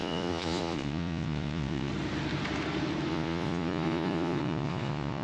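A car's engine running at low speed with a steady low hum, over a steady rush of outdoor noise, swelling slightly past the middle.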